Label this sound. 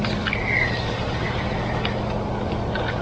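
fishing reel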